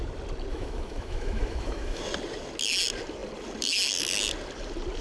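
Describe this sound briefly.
River current rushing over a shallow rocky bank, steady throughout.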